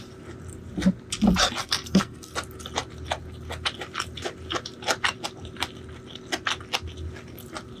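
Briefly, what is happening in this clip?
Close-miked eating sounds: wet chewing and lip smacks from a mouthful of rice and spicy chicken liver and gizzard curry, with fingers squishing through curry-soaked rice. Many small irregular clicks and smacks throughout.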